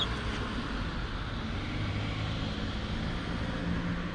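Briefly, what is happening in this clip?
Street traffic: cars running past in a steady low rumble.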